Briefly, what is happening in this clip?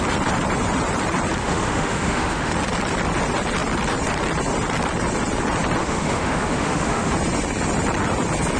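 Steady wind noise on the microphone over the running rumble of a passenger express train at speed, heard from an open door or window.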